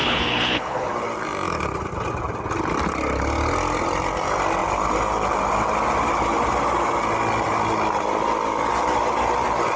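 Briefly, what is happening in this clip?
Onboard sound of a racing vehicle's engine running hard on a dirt oval.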